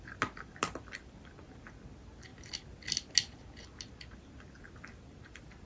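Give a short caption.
A cat eating dry kibble from a bowl: faint, scattered crunches and clicks.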